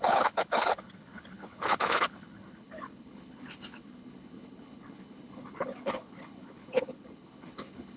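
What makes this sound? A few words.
file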